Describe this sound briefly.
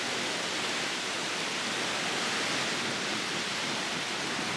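Steady loud rush of choppy, whitecapped water and waves washing against a rocky shore in a strong gusting wind, swelling and easing slightly.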